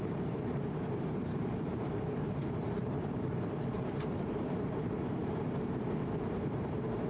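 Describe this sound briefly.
Steady cabin noise of an Airbus A220-100 in flight: a dense low rumble from its Pratt & Whitney PW1500G geared turbofans and the air rushing over the fuselage.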